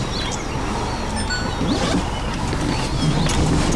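Wild birds calling: scattered short chirps and whistles, some briefly held on one note, over a quiet outdoor background.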